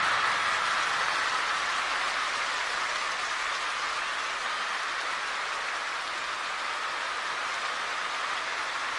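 Large arena crowd cheering and applauding, loudest at the start and slowly easing off.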